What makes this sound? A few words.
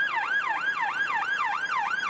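siren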